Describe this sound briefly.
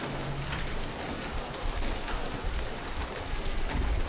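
Rain falling, fading up from silence.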